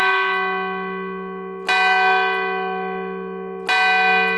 Rue Alphonse Foucault, Senonches, France - Senonches - Église Notre Dame
Senonches (Eure-et-Loir)
Église Notre Dame
12h
13 November 2019, 12:00